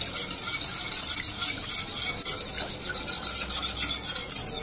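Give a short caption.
Wire whisk beating coconut milk, corn flour and sugar in a saucepan to dissolve the flour and sugar.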